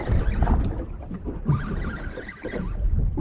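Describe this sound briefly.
Wind buffeting the microphone over water slapping at a boat's hull, while a fish is wound up on a fishing rod. A few short stretches of higher whirring come from the reel being cranked.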